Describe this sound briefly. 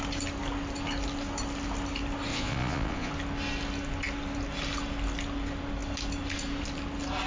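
Eating rice and curry by hand from a steel plate: wet squishing as the fingers mix the rice, chewing, and scattered small clicks and clinks of fingers and bangles against the plate, over a steady low hum.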